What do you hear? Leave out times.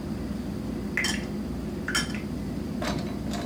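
Pieces of candy corn dropped into glasses of liquid and picked from a ceramic bowl: faint, scattered small clicks and plops, about seven in all, over a low room hum.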